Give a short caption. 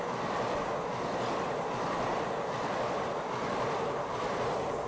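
Two passenger trains passing at speed on adjacent tracks, filmed from an open coach door: a loud rush and rattle of coaches going by close alongside, with a steady clatter of wheels over rail joints.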